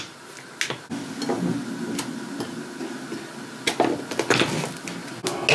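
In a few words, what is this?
food processor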